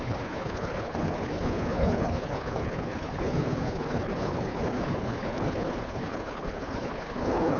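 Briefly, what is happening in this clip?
Steady rain falling during a thunderstorm.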